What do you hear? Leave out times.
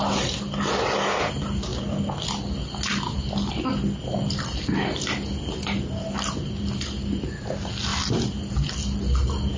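Close-up eating sounds: a person chewing and smacking on hand-fed mouthfuls of rice mixed with dal and fried vegetables, many short wet clicks, with fingers squishing the food as they mix it. A faint steady hum runs underneath.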